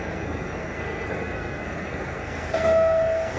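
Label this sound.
subway door chime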